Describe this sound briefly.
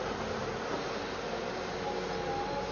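Caterpillar tracked excavator running under load as it digs and swings soil.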